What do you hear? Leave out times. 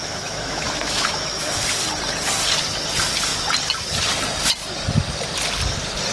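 Water splashing and dripping as cooked lobsters are rinsed by hand, scooped from a steel pot of water into a steel bowl: irregular sharp splashes over a steady hiss.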